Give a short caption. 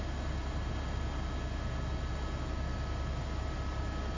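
Helicopter in flight heard from inside the cabin: a loud, steady deep drone of rotor and engine with a few constant high whining tones over it.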